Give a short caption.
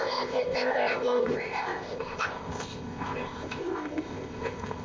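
Young children's high-pitched voices, wordless chatter and calls while playing.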